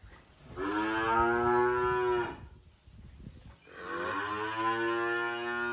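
A calf mooing twice: two long moos of about two seconds each, the second starting about four seconds in.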